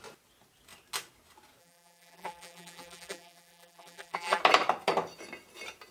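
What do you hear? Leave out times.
Steel parts of a Land Rover Series 1 front axle hub clattering and scraping as it is stripped by hand: brake shoes worked off the backplate and the half shaft drawn out of the swivel housing. The clattering comes in several spells with short quiet gaps, and some parts ring briefly.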